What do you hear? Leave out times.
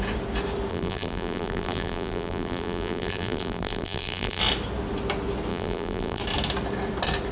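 Plastic zip tie being fastened around a silicone hose.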